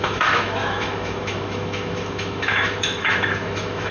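A kitchen utensil knocking and clinking against a dish: a sharp knock about half a second in, a few lighter taps around three seconds, and another sharp knock near the end.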